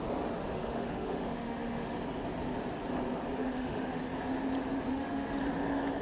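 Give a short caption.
Wind rushing over the microphone and tyres rolling on pavement while riding an electric bike, with a few sharp knocks.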